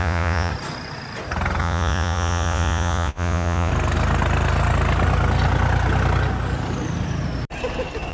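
John Deere tractor's diesel engine running as it drives, heard from the driver's seat, with abrupt breaks about a half, three, and seven seconds in.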